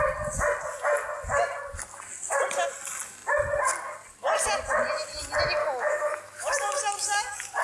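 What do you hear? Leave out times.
A dog barking in quick repeated series, with short pauses between the runs of barks.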